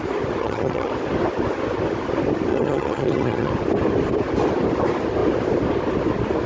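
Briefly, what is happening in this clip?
Chalk tapping and scraping on a blackboard as words are written, with a few sharper taps, over a steady low background noise.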